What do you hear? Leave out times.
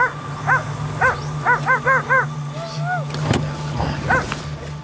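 Police dog barking.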